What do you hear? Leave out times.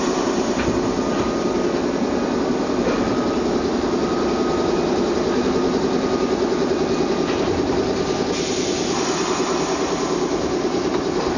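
JR 113 series electric train standing at a station platform, its under-floor equipment running with a steady mechanical hum, while a high hiss comes and goes several times.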